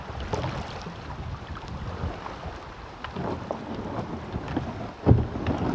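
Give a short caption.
Kayak paddle strokes splashing and dripping in shallow river water, with wind buffeting the microphone.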